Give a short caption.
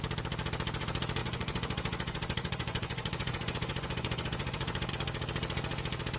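Air pump of a 20-ton air-hydraulic bottle jack running, a loud, fast, even chatter that drives the shop press ram down to push a wheel bearing into its knuckle.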